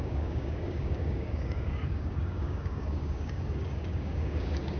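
Steady, uneven low rumble of wind on an iPhone's microphone, over faint outdoor background noise.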